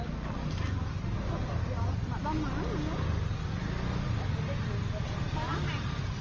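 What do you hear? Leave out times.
Busy street-market ambience: people talking, with scattered clicks and rustles, over a steady low rumble.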